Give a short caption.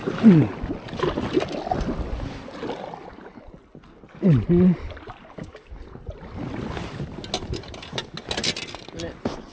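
Paddling an inflatable kayak.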